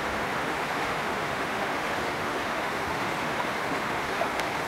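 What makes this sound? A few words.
lake water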